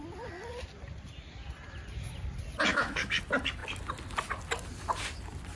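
Ducks quacking. A faint call comes early, then a quick run of short, loud quacks starts about halfway through.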